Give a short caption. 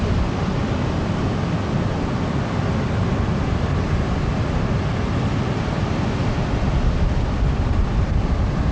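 Ocean surf breaking and washing onto a beach.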